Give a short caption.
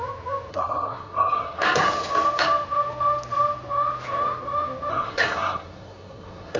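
Domestic fowl calling in the background.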